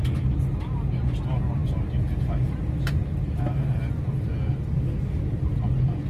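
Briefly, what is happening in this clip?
Steady low rumble of a moving vehicle heard from inside, with scattered light clicks and rattles and indistinct voices in the background.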